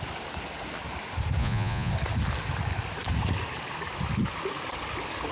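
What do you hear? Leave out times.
Shallow stream water running over rocks.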